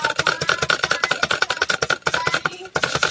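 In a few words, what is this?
brush scrubbing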